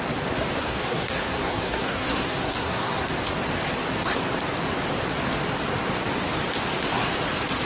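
Wood campfire burning, with a steady hiss and scattered sharp crackles and pops from the embers. A soft low knock near the end as the wooden sticks of the grill rack are set down.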